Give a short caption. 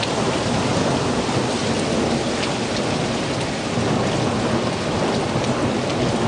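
Hail and rain falling heavily on a paved street, a steady, dense noise that does not let up.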